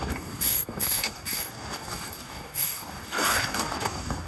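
Wind and sea noise aboard a small fishing boat, with a few sharp clicks and knocks about a second in and a louder swell of noise near the end.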